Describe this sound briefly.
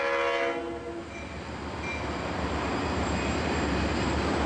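Florida East Coast Railway freight train.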